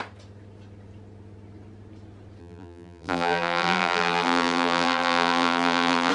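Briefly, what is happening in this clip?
A few light clicks as the lid goes onto a countertop blender jug.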